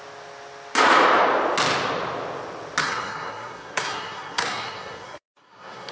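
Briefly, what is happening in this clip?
Basketball bouncing on a hardwood gym floor.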